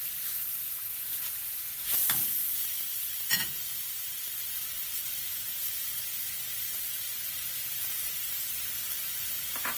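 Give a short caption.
Sliced beef and onions sizzling in a hot stainless-steel skillet as they are stirred and tossed with metal tongs: a steady high sizzle, with a few sharp clicks and scrapes of the tongs against the pan.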